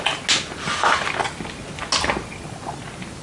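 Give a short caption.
Soft, irregular clicks and crinkles from handling a plastic bag of beef jerky and chewing on jerky.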